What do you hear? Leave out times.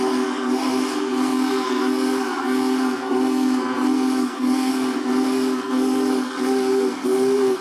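Union Pacific Big Boy 4014's steam chime whistle sounding one long, nearly unbroken blast of several notes together, wavering in places, as a warning to people on and near the tracks. Hissing steam and a run of sharp beats from the moving locomotive lie beneath it.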